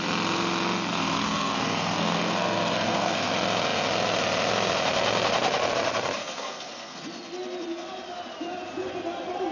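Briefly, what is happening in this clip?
Iveco V8 truck-pulling engine running hard under the load of a weight sled.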